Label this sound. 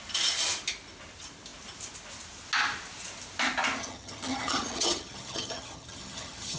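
faucet hoses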